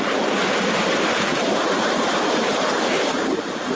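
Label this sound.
waterfall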